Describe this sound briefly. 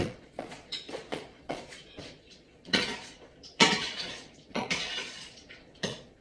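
Dishes and cutlery clattering.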